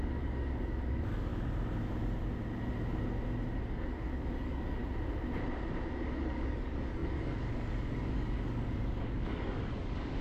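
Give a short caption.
Honda XL1000V Varadero's V-twin engine running steadily under way, mixed with a deep wind and road rumble.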